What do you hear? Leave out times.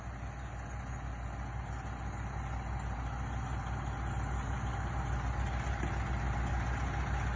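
Heavy diesel engines running steadily at an asphalt paving job: a LeeBoy 8510C asphalt paver laying asphalt, with a dump truck working alongside.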